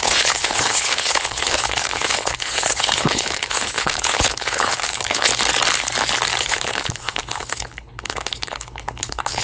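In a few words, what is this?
plastic bag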